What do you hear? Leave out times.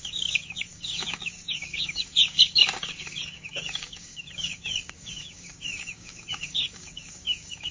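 A flock of baby chicks peeping.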